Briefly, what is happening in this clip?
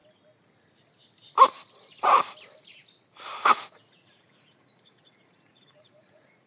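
A walnut leaf held between cupped hands and blown into as a leaf whistle: two sets of three short, breathy, rasping blasts.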